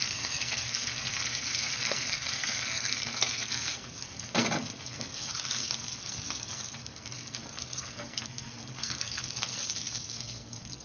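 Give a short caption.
Flour-dusted salmon steaks sizzling in hot oil in a nonstick wok.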